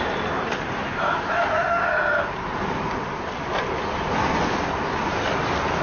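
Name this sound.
rooster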